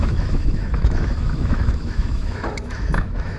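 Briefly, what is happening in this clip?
Mountain bike being ridden downhill on a slippery trail: tyres rolling, with the chain and frame clattering in sharp knocks over bumps.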